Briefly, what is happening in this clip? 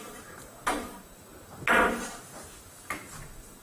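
Billiard balls clacking in an Italian five-pin game.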